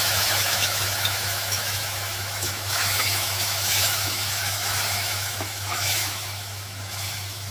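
Loud sizzling as a watery spice paste of turmeric, ground coriander, cumin and deggi mirch hits hot oil and browned onions in a kadhai, starting just as it is poured, with a slotted steel spoon scraping and stirring the mixture.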